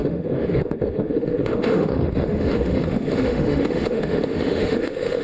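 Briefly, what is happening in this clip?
A rocket's engines firing at liftoff, a steady loud rushing noise.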